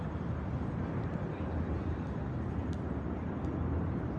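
Steady low rumble of outdoor city ambience, with no single sound standing out.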